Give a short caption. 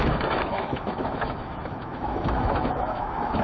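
Steady road noise inside a car's cabin.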